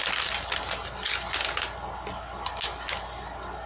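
Paper packing slip rustling and crinkling as it is pulled out and unfolded, loudest in the first second, then a few light crackles and clicks.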